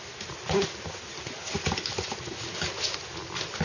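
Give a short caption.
Two puppies play-fighting on a hard floor: an irregular patter of paws and clicking claws, with a few louder knocks as they tumble against the floor.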